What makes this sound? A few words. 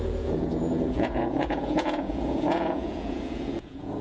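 car engine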